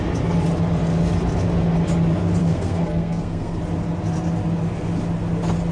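Mercedes-Benz Citaro C2 Hybrid city bus idling while stopped: a steady, unchanging low hum.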